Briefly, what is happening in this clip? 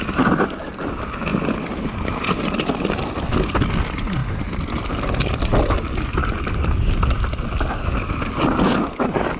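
Mountain bike descending a loose, rocky dirt trail: tyres rolling over loose dirt and stones, with repeated knocks and rattles from the bike over bumps and a low wind rumble on the microphone.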